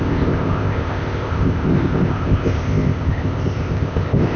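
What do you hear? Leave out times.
Heavy diesel engines of a hydraulic excavator loading a dump truck, running steadily with a low rumble that rises and falls slightly.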